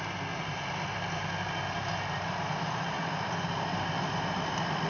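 Force Sanman tractor's diesel engine, a Mercedes-Benz design, running steadily under load as it pulls a rotavator through the soil, growing slowly louder as the tractor comes closer.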